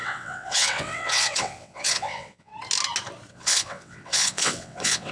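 Ratchet wrench clicking in short, uneven bursts, about one to two strokes a second, as it tightens the engine-mount bolt from underneath a Mercedes W123.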